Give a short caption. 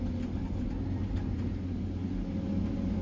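Hydraulic excavator's diesel engine and hydraulics running steadily under load, heard from inside the cab, with a few faint knocks as the bucket digs into stony ground.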